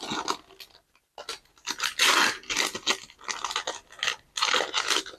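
Crinkling and tearing of plastic card packaging being opened by hand, in irregular short bursts with a brief pause about a second in.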